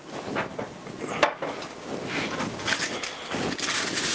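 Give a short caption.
A spatula scraping and clicking against a metal cup as a spice paste is stirred.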